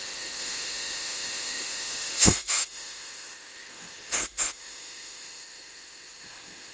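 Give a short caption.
Taig CNC mill spindle running steadily at high speed while a small high-speed steel drill feeds slowly into aluminium, drilling tap holes for 2-56 threads. Short blasts of compressed air from a blow gun clear the chips.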